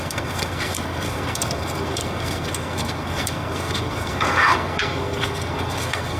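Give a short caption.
Light metallic clicks and clinks as the transfer case drain plug is worked loose by hand with a 6 mm hex key.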